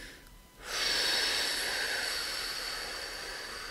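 A woman taking one long, deep breath through her nose, starting about a second in and slowly fading away.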